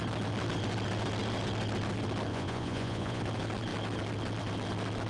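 Nostalgia funny car's nitro-burning V8 cackling at a loud, steady idle through open zoomie headers.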